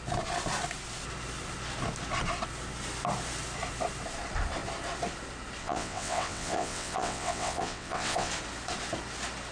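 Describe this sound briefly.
Food being stirred and worked by hand in a bowl, with irregular knocks and clinks, over a steady sizzling hiss of frying oil.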